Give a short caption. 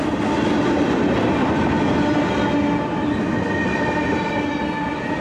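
A freight train's cars rolling past at close range, wheels rumbling and clattering on the rails, over a steady ringing tone.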